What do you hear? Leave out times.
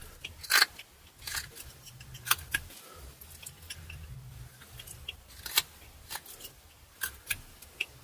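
Carving knife slicing small cuts into butternut wood: crisp short snicks and shaves at irregular intervals.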